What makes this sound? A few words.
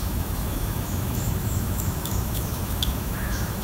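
crow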